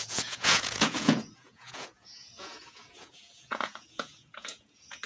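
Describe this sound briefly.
Hands working among plastic basins of larvae feed.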